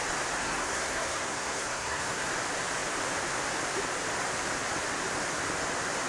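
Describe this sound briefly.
Firework fountains (ground volcanoes) spraying sparks with a steady loud hiss.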